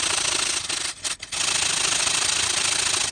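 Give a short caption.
Power-driven wire cup brush scouring rust off a crosscut saw's small metal handle fittings held against it.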